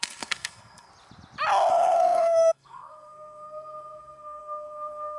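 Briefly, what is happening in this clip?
A man howling like a wolf.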